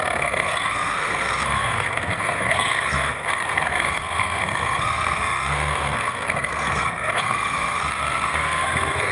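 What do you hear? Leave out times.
Brushless electric RC car heard from on board while driving hard. The motor and drivetrain whine rises and falls over and over with the throttle through the corners, over steady rumbling tyre and road noise.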